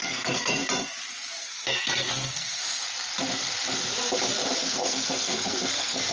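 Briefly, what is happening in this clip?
Chopped tomatoes frying and sizzling in hot oil and onion masala in a steel pan.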